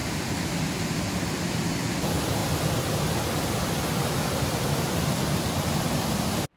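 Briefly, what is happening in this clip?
Peaty burn water rushing over a rocky cascade in a steady, loud rush.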